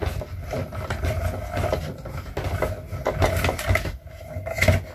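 Small hand-cranked die-cutting machine being turned, its rollers pulling a cutting-plate sandwich with metal butterfly dies and cardstock through. A low rumble with a run of small clicks.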